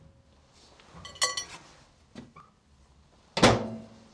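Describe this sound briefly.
Microwave oven door and casing being handled.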